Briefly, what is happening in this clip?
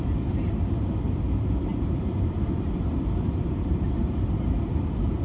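Airbus A320 cabin noise on the landing approach: the jet engines and rushing air make a steady low rumble.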